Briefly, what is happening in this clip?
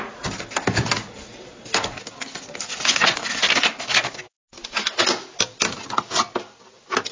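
Rapid clicks, taps and rattles of tools and plastic parts being handled in a plastic tool case, with a softer rustle of an instruction sheet being lifted.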